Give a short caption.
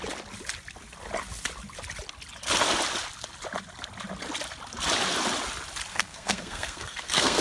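Shallow muddy water splashing and sloshing in irregular surges as hands grope and scoop through a flooded ditch, with a few sharp clicks.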